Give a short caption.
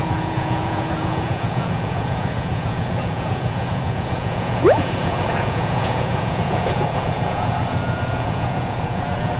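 An Indian Railways express coach running along the track, heard from its open doorway.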